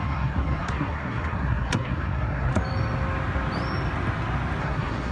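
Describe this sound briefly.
Steady street-market background noise with traffic.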